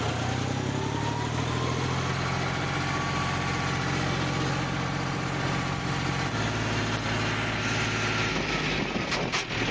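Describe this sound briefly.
John Deere tractor's diesel engine running steadily as it tows a trolley.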